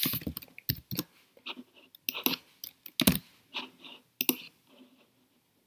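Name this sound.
computer mouse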